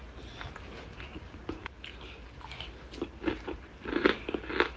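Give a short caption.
Close-miked chewing of compressed cornstarch chunks.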